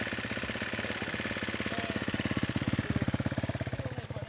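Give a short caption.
Dirt bike engine running close by with a fast, even firing pulse.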